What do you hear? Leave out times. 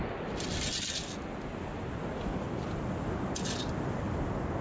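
Shells and gravel rattling in a perforated metal sand scoop as it is shaken to sift out the sand, in several short bursts.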